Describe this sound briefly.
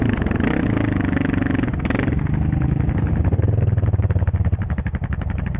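Honda TRX700XX quad's single-cylinder engine running on a gravel trail, revving up and easing off under throttle.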